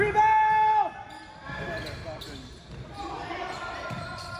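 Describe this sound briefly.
Basketball bouncing on a hardwood gym floor during a game, among scattered knocks and voices calling out, in the echo of a large hall.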